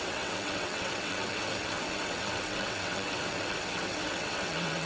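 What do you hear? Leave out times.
Bosch bench drill press running steadily as a twist bit is fed down into a metal plate.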